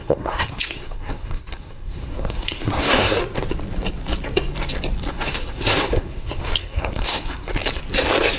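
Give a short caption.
Close-miked eating of black pepper pasta noodles: slurping the noodles in and chewing them, in a continuous run of short mouth noises.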